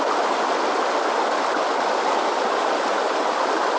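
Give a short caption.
Shallow mountain river rushing over rocks and stones: a steady, unbroken rush of flowing water.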